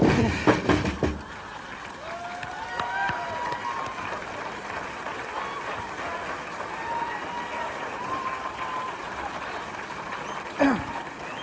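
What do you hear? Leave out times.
A slab on cinder blocks struck and broken.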